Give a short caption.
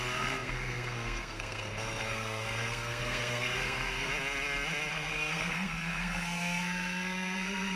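Racing kart's small engine running hard, heard from the kart itself.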